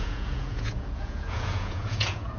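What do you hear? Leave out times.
Irregular clicks and scrapes of hands working at a door's edge and latch, over a steady low rumble.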